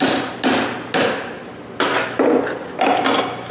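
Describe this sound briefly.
Hammer blows driving a hardwood wedge into the eye of a hammer head to tighten the wooden handle.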